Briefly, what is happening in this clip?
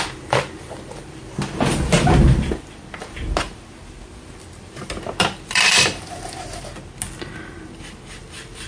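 Small clicks, taps and rustles of craft supplies being handled on a cutting mat.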